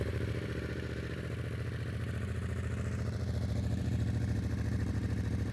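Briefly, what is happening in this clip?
Yamaha MT-07's parallel-twin engine cold-starting and idling through an Arrow Works exhaust on decat racing headers with the dB killer fitted, with the engine fully cold.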